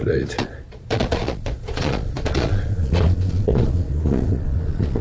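Scattered soft knocks and clicks at irregular intervals over a low steady hum, with a faint, indistinct voice.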